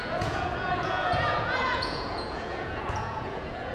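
Shouting voices of volleyball players and spectators echoing in a large gym, with a couple of sharp smacks of the ball being played, one near the start and one about three seconds in.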